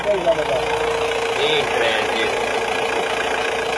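Diesel car engine idling steadily, with a steady high hum over it. The engine is running partly on oxyhydrogen gas from an on-board water-electrolysis generator.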